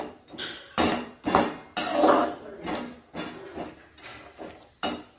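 A perforated steel slotted spoon stirring cashew pieces frying in ghee in a steel kadai. The spoon scrapes and knocks against the pan in quick strokes, about two a second.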